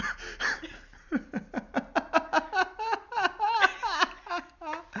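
A man and a woman laughing together in quick, repeated bursts of laughter.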